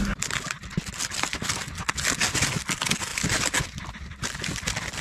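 Plastic wrapping crinkling and tearing as it is pulled off a box, a rapid run of faint crackles.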